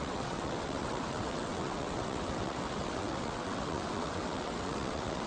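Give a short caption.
River rapids: whitewater rushing over rocks, a loud, steady, even roar of water.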